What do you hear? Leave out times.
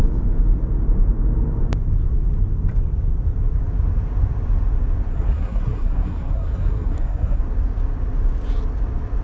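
Car driving on city streets: a steady low rumble of road and engine noise, with scattered light clicks and rattles.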